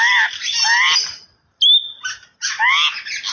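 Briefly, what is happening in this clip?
Caged birds in a mixed aviary calling: a busy run of squawks and chirps, many of them short rising sweeps.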